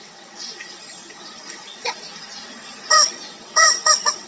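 Yellow rubber chicken squeeze toy squawking four times about three seconds in: one longer honk, then three short ones in quick succession.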